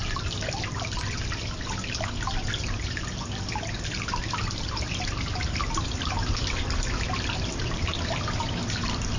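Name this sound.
dripping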